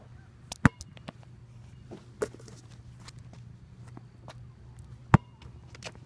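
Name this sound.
knocks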